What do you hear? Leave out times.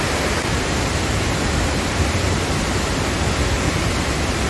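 Fudō Falls waterfall pouring into its rock pool: a loud, steady rush of falling water.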